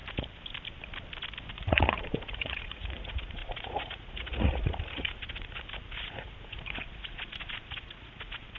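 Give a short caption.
Muffled underwater sound of German wirehaired pointers paddling past a submerged camera.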